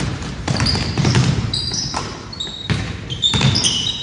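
A basketball bouncing on a hardwood gym floor as a player dribbles, a few sharp bounces, with short high sneaker squeaks and running footsteps in a large, echoing gym.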